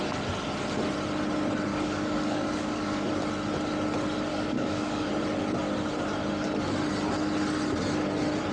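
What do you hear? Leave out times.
Motorboat with outboard engines running under way: a steady engine drone over a continuous rush of water and wind.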